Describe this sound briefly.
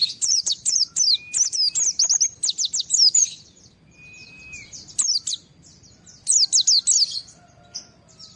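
White-eye (pleci) singing in fast, excited bursts.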